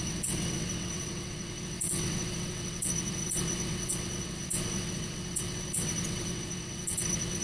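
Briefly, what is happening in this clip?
Computer mouse clicking at irregular intervals, some single clicks and some quick double clicks, as tracking points are placed in software, over a faint steady hum.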